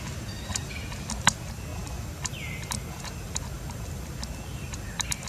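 Irregular wet clicks and smacks of a young macaque biting and chewing a ripe mango, the loudest about one and a half seconds in, over a steady low background rumble. A few faint high chirps and one short falling whistle about two and a half seconds in, typical of birds.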